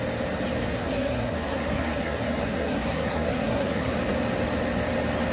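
Outdoor air-conditioner unit running with a steady low hum and a faint whine.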